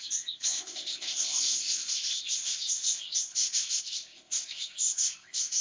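Many small cage birds chirping and twittering at once, with short high calls overlapping thickly and no pause.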